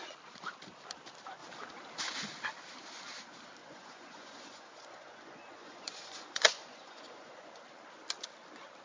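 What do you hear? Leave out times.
A White Swiss Shepherd dog moving about close by.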